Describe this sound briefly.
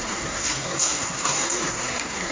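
Stainless steel utensil workshop machinery: a hydraulic press and other machines running with a steady low hum, over frequent metallic clinks and clatter of steel bowls and an on-and-off hiss.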